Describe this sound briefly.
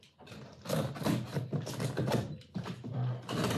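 Utility knife slicing through packing tape and cardboard on a large monitor box, with the cardboard scraping and rustling as it is handled, in a run of irregular short strokes.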